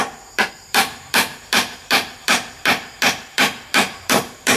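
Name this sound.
hammer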